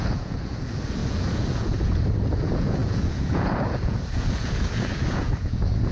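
Wind buffeting the microphone of a camera moving downhill on skis, a constant heavy rumble, with the hiss of skis scraping over the snow swelling every second or two as the skier turns.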